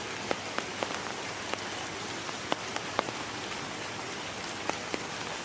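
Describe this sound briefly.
Steady rain, with many separate drops pattering sharply on nearby water and leaves.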